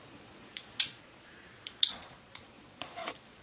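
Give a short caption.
Tranter double-trigger revolver's action being worked by hand: sharp metallic clicks of the lock as it is cocked and released and the cylinder turns.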